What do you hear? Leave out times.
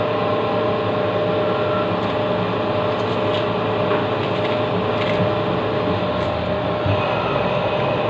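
A steady mechanical hum, like an appliance or fan running, with a few faint ticks from an orange being peeled by hand.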